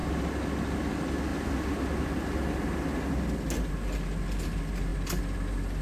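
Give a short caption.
Komatsu PC195LC crawler excavator's diesel engine running under load as it digs a dirt hillside, its note shifting several times as the hydraulics work the arm and bucket.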